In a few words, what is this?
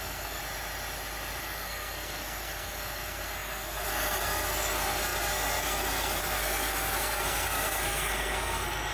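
truck engine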